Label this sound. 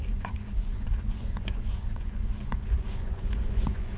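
cat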